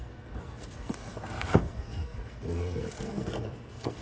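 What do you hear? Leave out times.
Parts being pushed and slid into their mounting holes behind a radiator by gloved hands: scattered light clicks, knocks and rubbing.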